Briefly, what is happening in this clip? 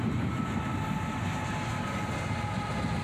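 Freight train of autorack cars rolling past with steady wheel-on-rail noise, as a GE ET44AH diesel locomotive running as mid-train distributed power goes by with its engine running.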